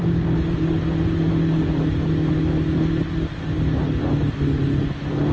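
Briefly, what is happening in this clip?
Motorcycle engine running at a steady cruise, with wind rumble on the microphone.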